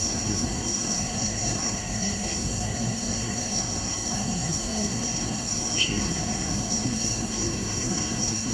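A few faint, short peeps from week-old chicks, the clearest about five and a half seconds in, over a steady high-pitched whine and a low hum.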